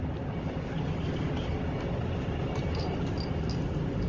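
A coach bus engine idling with a steady low rumble, with a few light clicks and knocks about three seconds in.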